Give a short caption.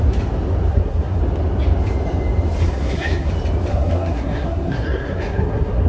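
Inside an electric commuter train slowing to a stop: the traction motors whine in several tones that fall steadily in pitch, under a constant low rumble of wheels on track.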